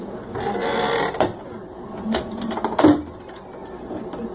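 White plastic flip-down medicine cabinet being swung up and shut under a pull-out pantry shelf. A brief sliding rustle is followed by a sharp click, then more clicks and a louder plastic clack about three seconds in.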